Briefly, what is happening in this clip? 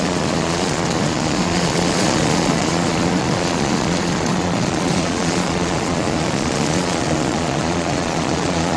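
Steady low diesel drone of a large cargo ship under way, over the rushing wash of water along its hull and bow wave, with some wind noise on the microphone.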